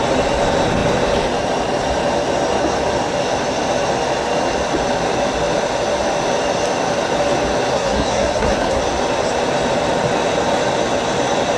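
Steady machine-like rumble and hiss with several constant tones running through it, unbroken and even in level, with a faint click about eight and a half seconds in.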